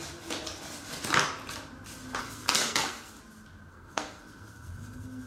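Flour bag rustling and crinkling as it is handled and shaken over the bowl, in several short rustles, with a single sharp click about three and a half seconds in.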